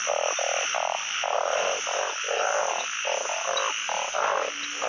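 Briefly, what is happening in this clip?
Dense chorus of many narrow-mouthed frogs (อึ่ง) calling together from a pond.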